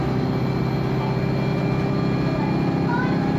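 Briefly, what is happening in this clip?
Alexander Dennis Enviro200 single-deck bus heard from inside the saloon, its diesel engine driven hard with a steady drone.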